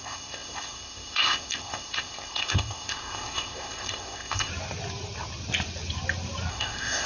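A glass serving bowl set down, giving a sharp clink and then a clink with a dull thud, followed by fingers mixing curry into rice on a steel plate, with light scattered clicks and taps.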